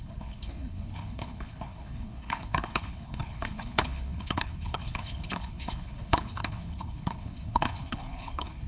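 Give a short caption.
A one-wall paddleball rally: the rubber ball smacking off the paddles and the concrete wall in a run of sharp knocks.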